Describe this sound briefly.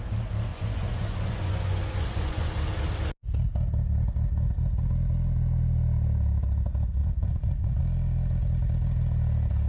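Mitsubishi Lancer Evolution VIII's turbocharged 4G63 four-cylinder idling hot.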